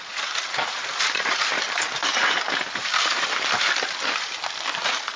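Thick ice crusted on evergreen branches cracking and clinking, a run of sharp crackles and snaps as a chunk of ice-coated branch is broken off.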